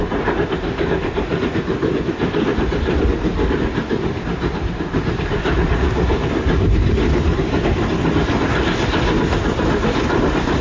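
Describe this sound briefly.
Two steam locomotives hauling a train, their exhaust beats coming in a rapid stream and growing steadily louder as the train approaches and passes, with steam hiss.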